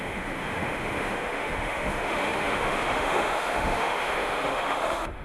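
Jeep Renegade driving past through packed snow: a rushing mix of tyre and engine noise that grows louder as it nears, then cuts off sharply about four and a half seconds in, leaving low wind rumble on the microphone.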